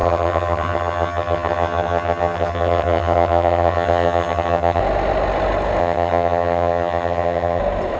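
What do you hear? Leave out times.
Off-road vehicle engine idling steadily.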